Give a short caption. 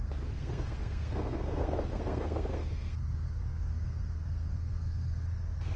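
Continental IO-550-B flat-six engine and its Hartzell Scimitar propeller running steadily at 1700 rpm for the pre-takeoff run-up, heard as a low drone inside the Bonanza's cockpit.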